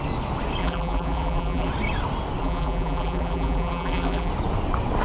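Steady faint outdoor hiss with a few scattered bird chirps and small clicks.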